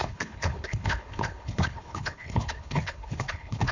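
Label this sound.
horse hooves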